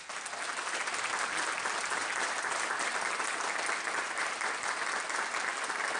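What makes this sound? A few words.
applause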